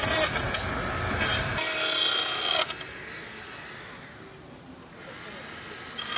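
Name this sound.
chainsaw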